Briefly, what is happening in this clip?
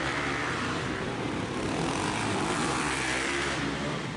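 Several motocross bikes racing together, their engines revving up and dropping back over and over as the riders take the jumps and turns, with the sound ringing around an indoor arena.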